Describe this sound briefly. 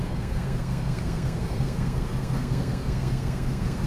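Large walk-in egg incubator running, its paddle fan turning: a steady, somewhat noisy machine whir with an even low hum underneath.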